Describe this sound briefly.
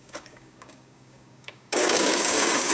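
A few light clicks as the lid is fitted onto a Blendtec blender jar.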